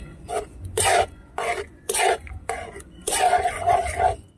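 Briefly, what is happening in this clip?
Long metal spatula scraping and knocking against a metal kadai while stirring and breaking up grated water chestnut in thickened milk.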